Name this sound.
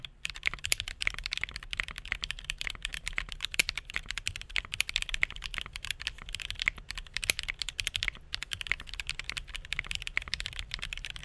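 mechanical keyboard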